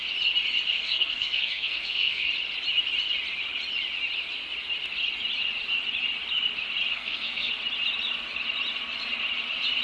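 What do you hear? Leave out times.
Continuous dense chorus of small birds chirping around a bald eagle nest.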